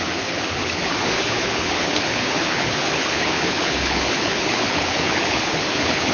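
Heavy rain pouring steadily on palm trees, garden foliage and a clay-tile roof, an even hiss.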